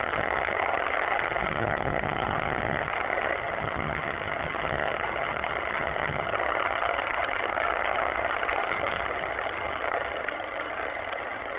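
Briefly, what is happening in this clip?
Mountain bike rolling along a wet trail: a steady hiss of tyre and wind noise, with scattered small clicks and rattles.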